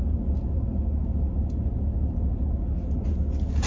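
Steady low rumble inside a car cabin, typical of the engine idling, with a brief handling noise from the plastic-wrapped fabric package near the end.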